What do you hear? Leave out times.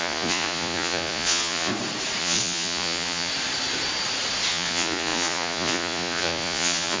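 Apple processing machine running: a loud, steady mechanical hum and hiss with irregular knocks and clatters.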